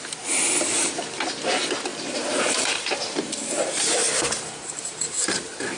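A wrench on the Audi 3.0 TDI's serpentine belt tensioner, turned clockwise to slacken the belt. It gives scattered metal clicks and knocks with faint handling noise between them.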